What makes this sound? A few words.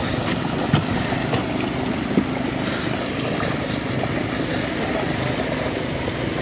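flowing water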